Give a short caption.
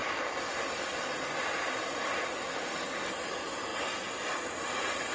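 Handheld butane gas torch on a spray-type canister burning with a steady hiss as its flame heats a motorcycle frame tube so that it can be bent.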